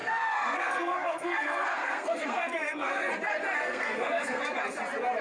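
Speech: many voices talking or praying aloud at once, with a man's voice through a microphone among them.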